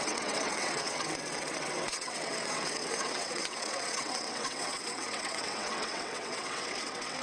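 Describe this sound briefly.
Plastic toy spinning tops whirring and rattling against each other and the tabletop as they spin stacked, a steady rattling whir.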